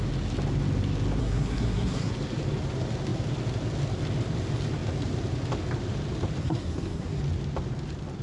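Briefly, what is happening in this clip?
Engine hum and wet-road tyre noise heard inside a car driving in rain, with scattered ticks of raindrops hitting the windshield.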